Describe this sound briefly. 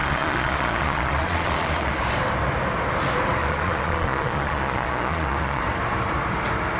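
MTR M-Train electric multiple unit running through a tunnel, heard from inside the car: a steady, loud rumble of wheels on track with a faint whine that slowly shifts in pitch.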